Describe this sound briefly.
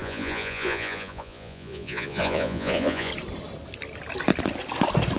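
Water trickling and lapping around a moving kayak, with dripping from the paddle blades and a few light knocks.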